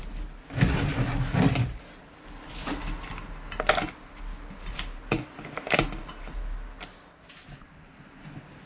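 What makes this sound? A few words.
knife chopping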